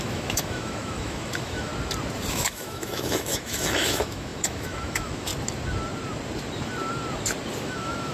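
Crunching bites and chewing of a crisp ripe pear, with a few sharp clicks. Behind it a bird repeats a short chirp about once a second.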